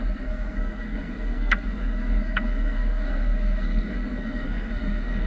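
Snowplow truck's engine and drive noise heard inside the cab, a steady low rumble as it pushes through deep snow, with three short sharp clicks.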